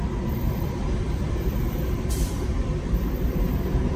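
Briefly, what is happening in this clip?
Steady low traffic rumble at a stopped intersection, with a city transit bus turning across in front.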